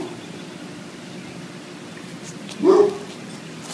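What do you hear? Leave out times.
Akita puppy giving short barks.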